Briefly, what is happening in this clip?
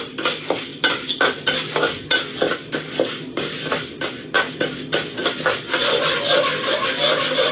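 Metal spatula scraping and clacking against a steel wok as oil-coated, unpopped popcorn kernels are stirred and turned, the kernels rattling along the pan; many quick scrapes and clicks over a light sizzle.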